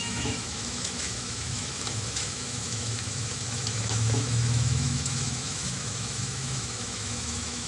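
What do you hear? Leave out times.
Onions, green chillies and soaked chana dal frying steadily in oil in a metal pot, a continuous sizzle, with a few light clicks as brinjal slices are cut and dropped in.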